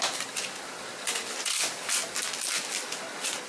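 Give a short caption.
Norwegian Forest Cat playing with a toy mouse: irregular short scuffs and sharp clicks, in clusters with short gaps.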